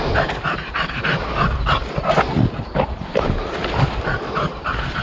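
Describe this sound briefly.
Dog panting in a quick, even rhythm.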